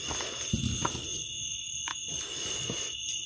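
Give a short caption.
A steady high-pitched trill of night insects that never stops, over the rustle and bumps of a handheld phone being moved about.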